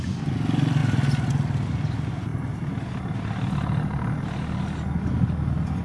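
Heavy diesel engine of road-building machinery running steadily, a little louder for about a second near the start.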